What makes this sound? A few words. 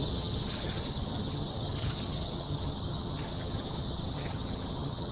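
insects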